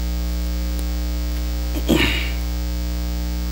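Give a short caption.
Steady electrical mains hum from the church's microphone and sound system, with a few short faint noises from the person at the pulpit microphone.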